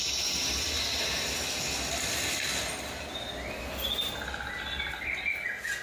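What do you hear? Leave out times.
Forest soundtrack of a demo film played through a 7.1.2 home-theatre speaker system: insects and birds chirping over a low rumble.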